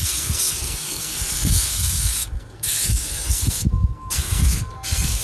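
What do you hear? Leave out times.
Aerosol can of Pam cooking spray hissing in four long bursts as it coats the hot grill grates of an offset smoker with oil so the ribs won't stick.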